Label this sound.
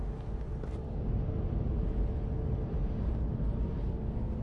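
motorcycle engine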